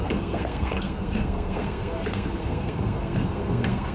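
Scattered light rustles and taps of a cardboard box and a paper packet being handled on a desk, over a steady low room hum.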